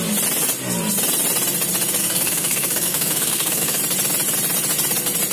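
Yamaha RX-King's single-cylinder two-stroke engine revved through its exhaust: two quick throttle blips with the revs falling away after each, then held at steady high revs from about a second in. The exhaust note is crisp ('garing').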